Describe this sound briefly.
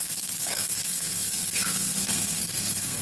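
Chopped onions, green chillies and ginger paste sizzling in hot oil in a pressure cooker pot, with a spatula stirring and scraping against the pot a few times.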